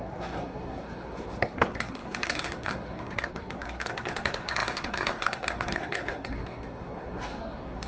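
Aerosol spray paint can being shaken, its mixing ball rattling in rapid, irregular clicks for about five seconds, starting with a sharp click about one and a half seconds in.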